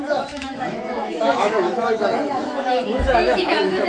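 Several people talking at once: overlapping chatter in a room.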